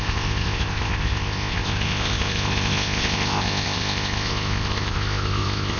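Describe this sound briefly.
Mahindra Yuvo 575 DI tractor's four-cylinder diesel engine running steadily under load while it pulls a 7-foot rotavator through the field.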